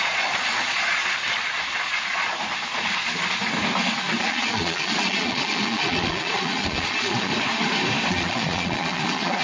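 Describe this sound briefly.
Passenger express coach running at speed, heard at an open doorway.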